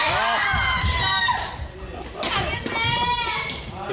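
Players shouting and exclaiming in high voices that rise and fall in pitch: one long outburst at the start and another shorter one about two and a half seconds in. Scattered thumps of feet on the court come through beneath them, in the echo of a large gym hall.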